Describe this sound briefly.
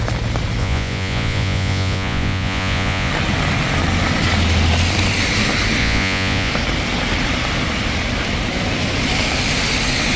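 Steady rain falling.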